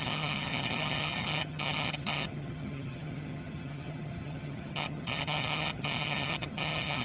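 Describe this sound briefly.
Scanner radio giving off a harsh buzzing static made of many steady tones.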